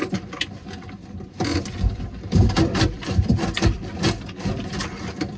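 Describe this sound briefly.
Handling noise from an old metal alarm control panel being dismantled: scattered clicks, knocks and rustles as bundled alarm cables and the circuit board tray are moved against the steel enclosure.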